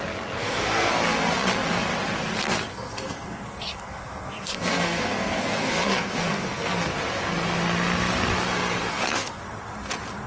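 Cosmos freestyle stunt kite swishing through the air in three rising swells of whoosh with a low buzz. Each swell ends in a sharp snap, typical of the sail snapping taut as the kite turns or pops into a trick.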